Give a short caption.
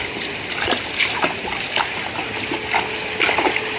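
Pond water splashing and sloshing as men swim and wade while hauling a fishing net, with scattered short splashes throughout.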